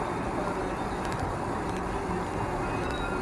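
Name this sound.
car interior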